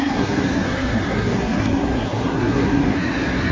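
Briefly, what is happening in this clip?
Road traffic: cars driving by, a steady hum with low rumble.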